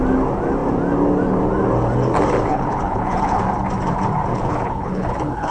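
Police cruiser in pursuit, heard from inside on its dashcam: the engine pulls hard under acceleration while a siren yelps about three times a second. About halfway through, the siren settles to a steadier high tone.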